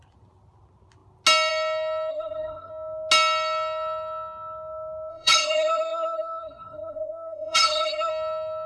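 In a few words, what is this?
church bell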